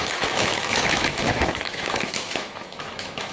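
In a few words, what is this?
plastic bag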